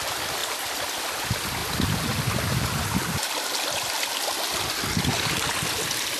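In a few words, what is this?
stream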